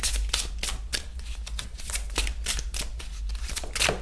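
A deck of oracle cards being shuffled by hand, the cards sliding and slapping together in quick, irregular strokes over a steady low hum.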